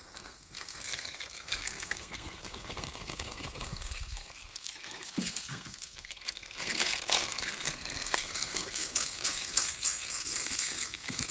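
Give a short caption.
Aluminium foil and a plastic bag crinkling and rustling as seasoning is shaken from the bag over shrimp in the foil.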